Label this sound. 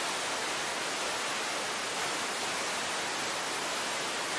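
static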